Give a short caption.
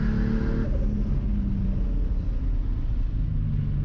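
Lexus SC300's swapped-in turbocharged 2JZ-GTE straight-six running through a Blitz Nur-spec exhaust, heard from inside the cabin while driving.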